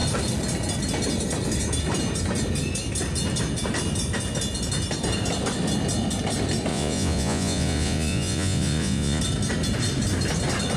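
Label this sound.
freight train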